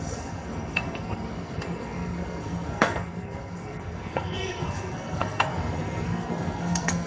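Several sharp metallic clinks and taps as the brass fittings of refrigerant charging hoses, an R134a can valve and a gauge manifold are handled, over a steady low hum.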